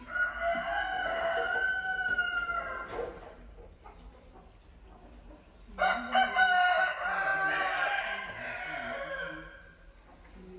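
Domestic fowl crowing twice, each crow drawn out over about three and a half seconds; the second begins about six seconds in.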